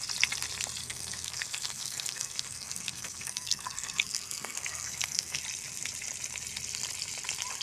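A whole marinated tilapia frying in hot oil in a kadai: a steady sizzle with scattered crackling pops.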